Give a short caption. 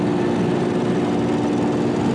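The small engines of several garden tractors running as the tractors drive slowly past one after another.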